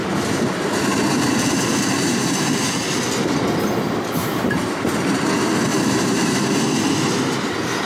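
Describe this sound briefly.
Freight train tank cars rolling past on steel rails.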